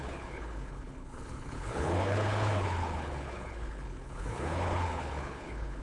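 Triumph Acclaim's 1.3-litre Honda-built four-cylinder engine running, its revs rising and falling back in slow throttle blips about every two and a half seconds to keep it ticking over with the choke pushed in. The idle is lumpy, which the owner puts down to ignition timing that needs setting.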